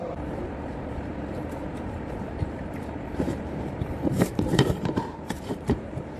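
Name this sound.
handling noise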